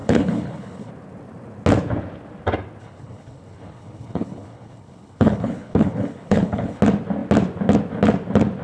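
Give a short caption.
Aerial fireworks shells bursting.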